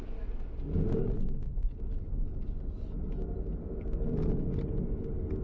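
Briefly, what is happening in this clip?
2018 Ford Mustang GT's 5.0-litre V8 running while driving, heard inside the cabin as a low rumble that swells a few times, with faint clicks now and then.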